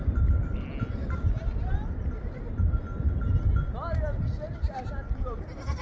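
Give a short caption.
Sheep and goats bleating.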